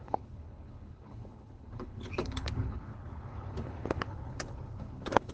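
Steady low hum of the Terex Demag 100-ton crane's engine running, under scattered clicks and rustles of the phone rubbing against clothing.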